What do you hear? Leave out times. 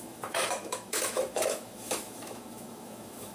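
Portafilter and glass carafe of a small home espresso machine being handled and set in place: a series of sharp clicks and knocks of metal and glass.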